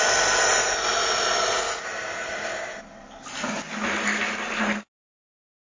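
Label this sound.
water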